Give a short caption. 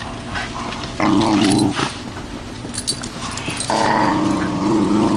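Small dogs play-growling in repeated bursts while tugging a plush toy between them.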